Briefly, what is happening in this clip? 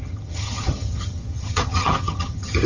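Paper and cardboard packaging being handled: a folded paper quick start guide and box pieces rustled and set down on a table.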